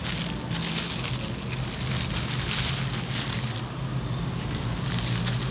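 Plastic gloves rustling and crinkling in irregular surges as hair is combed and wound onto perm rods, over a steady low hum.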